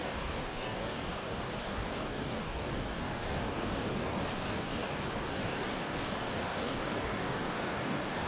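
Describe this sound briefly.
Ocean surf breaking and washing onto the beach: a steady rushing wash that swells a little in loudness now and then.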